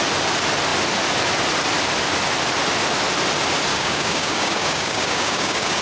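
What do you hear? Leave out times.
Waterfall and stream water rushing: a steady, even hiss with no breaks.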